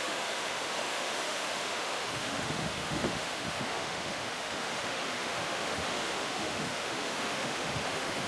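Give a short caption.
Ocean surf washing in over volcanic boulders.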